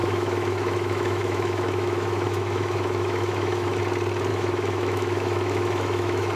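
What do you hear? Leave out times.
Small workshop lathe's electric motor running steadily, with a strong, even hum.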